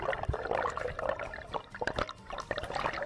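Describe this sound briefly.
Water gurgling and sloshing around a camera held underwater beside a moving kayak hull, full of small bubbly clicks and pops.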